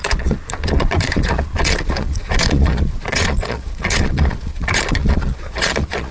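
Small hand ratchet clicking in short irregular runs as it tightens the taillight's mounting nuts onto their studs.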